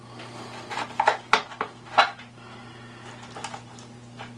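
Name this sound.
knife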